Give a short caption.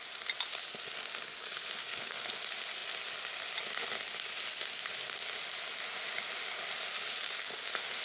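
Chicken yakitori skewers, brushed with tare, sizzling steadily on a wire grill over a charcoal shichirin, with frequent sharp crackles and pops.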